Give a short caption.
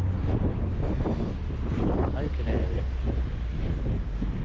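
Wind buffeting the camera microphone as a steady low rumble, with road traffic in the background.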